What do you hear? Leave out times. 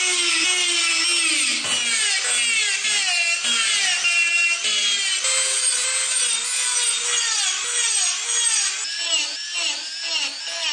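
Handheld rotary tool with a small abrasive cut-off disc cutting notches into steel.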